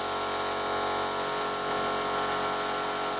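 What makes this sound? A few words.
paint spray gun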